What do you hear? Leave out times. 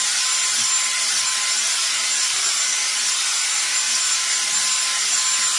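Revlon One-Step hot-air brush hair dryer running on its high setting, a steady loud rush of air with a thin motor whine.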